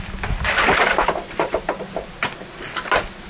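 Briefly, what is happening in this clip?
A long metal bar knocking and scraping against oil palm fruit bunches in a wheelbarrow, a few sharp taps.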